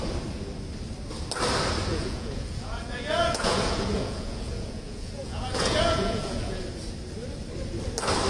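A squash ball being struck hard with rackets about every two seconds, five sharp cracks in all, each ringing briefly off the court walls.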